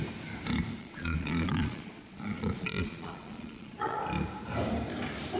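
A pen of young white pigs grunting, many short irregular calls overlapping, getting denser about two-thirds of the way through.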